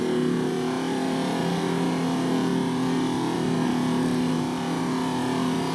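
Toyota 4Runner engine held at steady revs, the engine note constant, as the SUV crawls through deep mud with its wheels churning mud and water.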